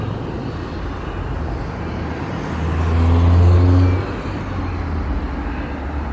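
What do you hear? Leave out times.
Jet airliner on final approach.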